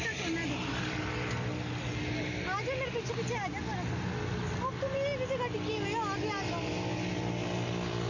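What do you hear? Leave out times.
An engine running at a steady, unchanging pitch, with faint voices over it.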